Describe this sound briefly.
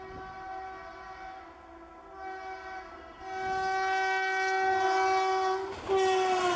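Electric locomotive's horn sounding in three blasts, the last the longest.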